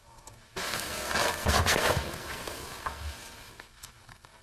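Papers and objects handled at a lectern near its microphone: rustling with two sharp knocks about a third of a second apart, one and a half seconds in, then a few faint ticks over quiet room tone.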